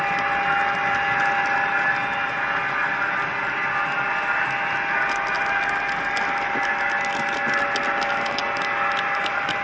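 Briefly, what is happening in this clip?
Model train running along the track, heard from a camera riding on the train.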